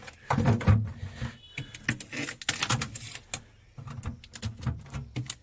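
Plastic refrigerator crisper drawer and its contents being handled, giving irregular clicks, knocks and rattles of hard plastic.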